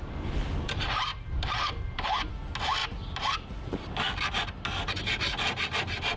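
Mill bastard file rasping over the forged steel spike tips, sharpening them and taking off a burr. Separate strokes about every half second at first, then a quicker run of short strokes from about halfway through.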